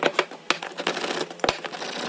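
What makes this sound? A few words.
impact driver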